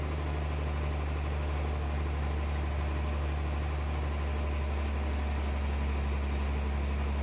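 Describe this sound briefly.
Large band sawmill running steadily as its blade cuts through a big log: a loud, even, low drone with no letup.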